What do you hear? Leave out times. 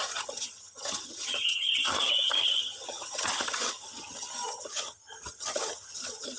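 Plastic wrapping crackling and rustling as a knife cuts open a bubble-wrapped parcel, with clicks and scrapes throughout.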